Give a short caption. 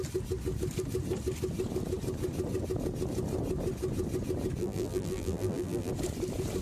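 Outrigger fishing boat's engine running steadily under way, with a rapid, even exhaust beat.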